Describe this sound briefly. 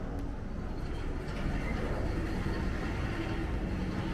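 Street ambience: a steady low rumble with faint murmur of distant voices, no distinct event standing out.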